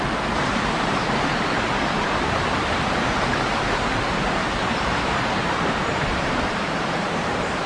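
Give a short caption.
Steady rush of river water pouring over a waterfall or weir.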